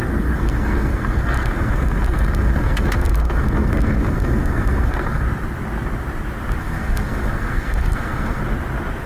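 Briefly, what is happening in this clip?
Steady rumble of a Quest velomobile rolling along a wet road, heard from inside its shell under the hood.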